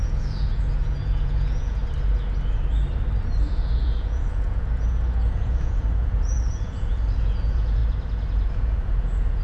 all the mornings of the ... - may 29 2013 wed